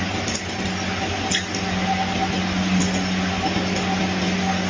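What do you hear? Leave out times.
Eating sounds: fingers pulling apart fried fish on a tray and the eater chewing.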